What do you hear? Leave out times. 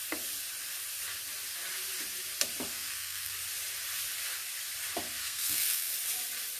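Grated carrots sizzling in desi ghee in a metal kadhai while being stirred with a wooden spatula, the carrots being roasted for gajar halwa. A steady sizzle, with a few sharp knocks of the spatula against the pan.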